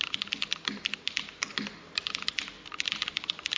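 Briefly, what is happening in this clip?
Fast, continuous typing on a Loong60 60% mechanical keyboard fitted with GMK Rainy Day keycaps: a dense stream of keystrokes with only brief gaps.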